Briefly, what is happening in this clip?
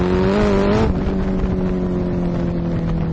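Sport motorcycle's engine and exhaust accelerating hard.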